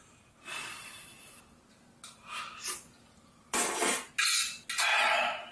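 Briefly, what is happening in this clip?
A person slurping hot instant ramen noodles. It comes as a string of short, hissy slurps and breaths.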